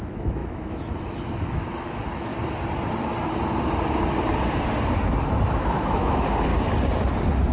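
Distant twin-engine jet airliner on its takeoff roll at full thrust: a steady engine roar that swells from about three seconds in.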